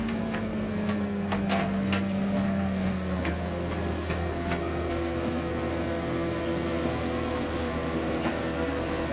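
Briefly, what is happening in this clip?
An engine running steadily under load.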